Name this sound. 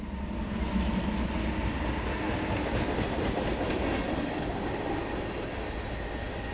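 freight train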